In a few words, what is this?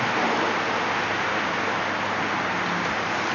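canoe paddle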